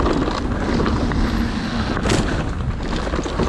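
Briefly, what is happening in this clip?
Trail-riding noise from a Cube Stereo Hybrid 140 TM electric mountain bike: tyres running over dirt and rock, with the frame and parts rattling and knocking over bumps, and wind buffeting the microphone.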